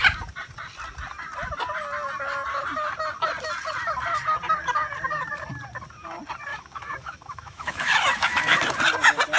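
A flock of young gamefowl chickens clucking and peeping as they feed at a trough. About seven and a half seconds in it turns louder with a scuffle of flapping and squawking, as one bird is caught by hand.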